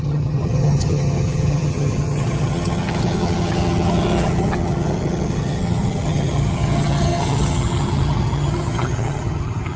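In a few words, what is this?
motorhome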